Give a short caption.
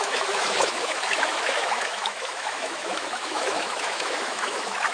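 Shallow river flowing fast over stones, a steady babbling rush of water with small splashing swells.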